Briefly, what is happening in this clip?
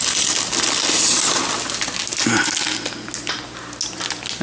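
Thin plastic shipping bags crinkling as they are handled and pulled out from among styrofoam packing peanuts.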